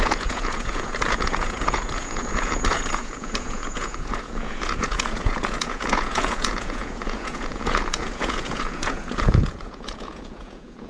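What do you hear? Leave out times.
Mountain bike ridden over rough, bumpy ground: a continuous rattle and crackle of tyres on dirt and gravel and the bike's parts clattering, with low rumbling wind on the microphone.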